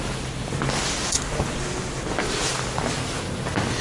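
Footsteps on flagstone paving, a few short, irregular scuffs and taps about half a second to a second apart, with one sharper click about a second in.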